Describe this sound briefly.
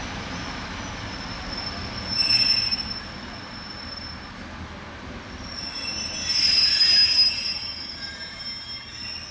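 Northern Class 144 Pacer diesel multiple unit running into a station and slowing, with a steady engine and rail rumble.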